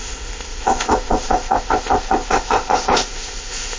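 Knuckles rapping on a door: a quick run of knocks, about six a second, starting about a second in and lasting a little over two seconds.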